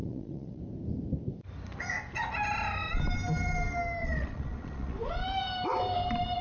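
A rooster crowing twice: a long drawn-out crow starting about one and a half seconds in, then a second that rises into a long held note near the end. Two sharp knocks, one during each crow, are the loudest moments.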